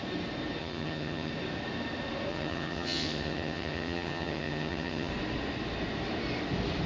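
Taipei Metro C381 train standing at a platform with its doors open: a steady hum from the train and station, with a brief hiss about two and a half seconds in.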